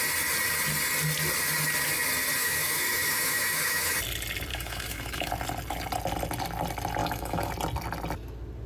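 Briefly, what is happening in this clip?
Two light clicks.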